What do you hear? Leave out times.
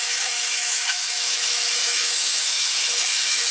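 Belt grinder running with a steel blade pressed against its abrasive belt: a steady grinding hiss over a motor hum.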